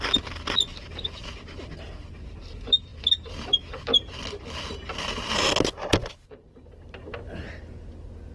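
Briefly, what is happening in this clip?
Metal clinks, rattles and sharp knocks of hands working the steel deck-hanger linkage and pins of a Hustler Raptor zero-turn mower.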